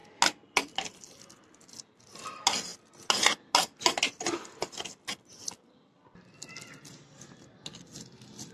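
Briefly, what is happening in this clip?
A spoon scraping and knocking against a mixer-grinder jar while ground soya-chunk paste is scraped out: irregular clicks and taps.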